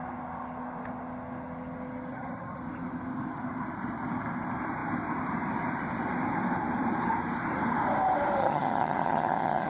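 A car speeding closer, its engine and tyres growing louder until a falling whine about seven and a half to nine and a half seconds in as it goes by, over a steady hiss.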